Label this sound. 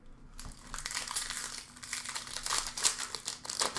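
card pack wrapper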